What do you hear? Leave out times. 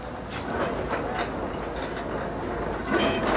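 Truck-mounted borewell drilling rig running, its engine giving a steady low drone under irregular mechanical clattering.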